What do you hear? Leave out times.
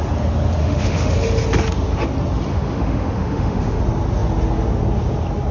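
Retractable cargo cover in a BMW X3's boot being pulled out.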